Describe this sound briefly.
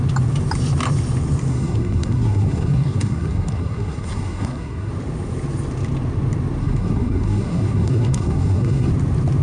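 Car driving, heard from inside the cabin: steady engine and road rumble.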